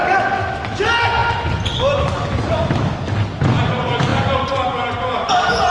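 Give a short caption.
Indoor futsal play in a large sports hall: several voices calling out across the hall, with thuds of the ball being kicked and bouncing on the wooden floor.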